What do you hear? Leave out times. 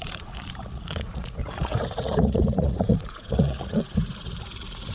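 Muffled underwater rumble and water noise picked up through a GoPro's waterproof housing as the camera is dragged through the water.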